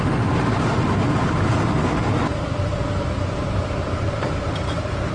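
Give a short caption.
Steady rushing noise of a commercial gas range's burners heating stone pots of loach soup.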